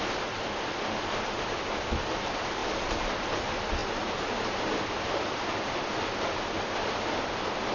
After two soggy days hiking, this shelter was so welcome.
Recorded on LOM Mikro USI's and Sony PCM-A10.